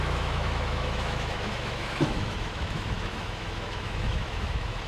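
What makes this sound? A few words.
tractor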